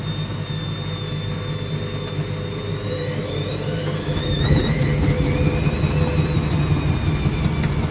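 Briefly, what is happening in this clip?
Hoover front-loading washing machine spinning an unbalanced load on its 700 rpm intermediate spin. Over a steady low hum.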